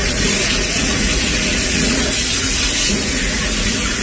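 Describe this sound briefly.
Kitchen tap running into a stainless steel sink as a plastic cutting board is washed, with a few knocks and clatters of the board and dishes.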